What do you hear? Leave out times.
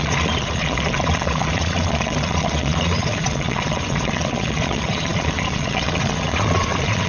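Waterfall: water pouring and splashing steadily, with a low rumble underneath.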